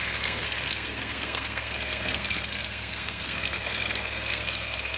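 Model railway train running along the layout's track: a steady electric motor hum with fine, rapid clicking of the wheels on the rails.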